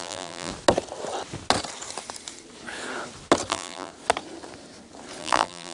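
Fire-ring stones knocking together as they are set in place by hand: about six sharp clacks, irregularly spaced.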